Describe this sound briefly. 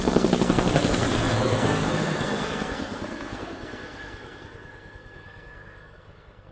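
Helicopter rotor chopping in a fast, even beat.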